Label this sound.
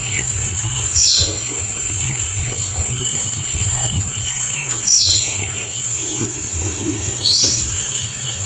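insects and birds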